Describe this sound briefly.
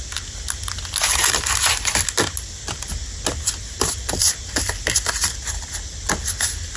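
Hands handling paper and lace trim.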